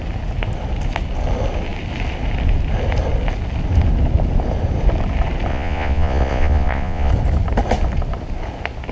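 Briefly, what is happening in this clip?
Mountain bike tyres rolling over a dry, leaf-strewn forest trail: a steady low rumble with crunching swells and scattered sharp crackles and clicks as the wheels pass over leaves and twigs.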